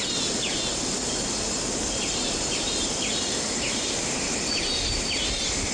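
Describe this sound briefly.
Outdoor nature ambience: many birds chirping over a steady high drone of insects.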